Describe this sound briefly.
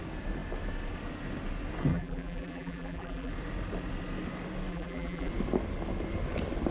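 Jeep Wrangler JL's engine running at low speed as it crawls along a rough dirt trail, with a steady low rumble and its pitch rising and falling a little as the throttle changes.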